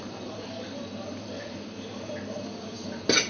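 A metal serving spoon clinks once against metal dishware about three seconds in while rice is served onto brass plates, over a faint steady high-pitched background buzz.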